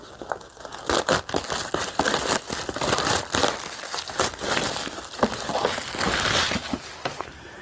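Cellophane shrink-wrap being torn and pulled off a cardboard knife box, crinkling in irregular crackles, the sharpest just after a second in.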